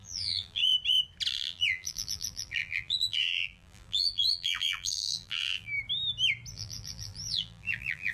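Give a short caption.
Asian pied myna singing: a long, fast run of whistles and chirps mixed with harsh, squawky notes, broken by only brief gaps.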